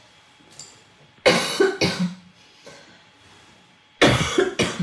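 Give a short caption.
A woman coughing in fits.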